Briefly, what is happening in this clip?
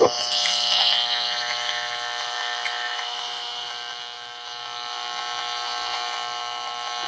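AlphaLab Line EMI Meter's speaker giving out a steady electric buzz.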